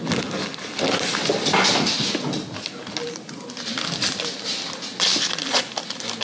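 Plastic wrapper of a football trading card pack crinkling and tearing as it is pulled open by hand, in a series of irregular crackly bursts.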